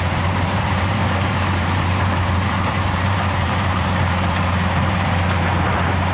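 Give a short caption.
Tracked mobile rock crusher running steadily: a diesel engine drone under a continuous rush of broken stone being crushed and conveyed, fed by a Caterpillar tracked excavator working alongside.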